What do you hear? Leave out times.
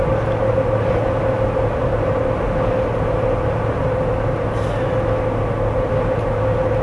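Steady background hum with a constant mid-pitched tone and a low drone under it, unchanging throughout; a couple of faint, brief scrapes sound over it.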